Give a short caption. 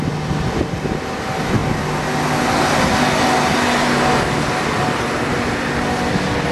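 Express-train passenger coaches rolling past at speed, their wheels clacking over the rail joints.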